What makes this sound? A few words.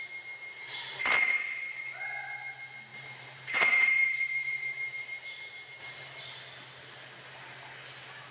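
bell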